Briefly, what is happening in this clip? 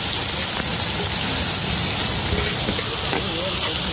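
Sliced onions going into hot oil with whole spices in a large metal pot, frying with a steady, fairly loud sizzling hiss that starts as they hit the oil.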